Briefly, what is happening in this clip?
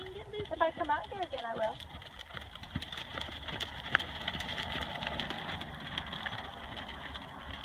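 Thoroughbred gelding trotting on a sand arena: soft, irregular hoofbeats in the sand.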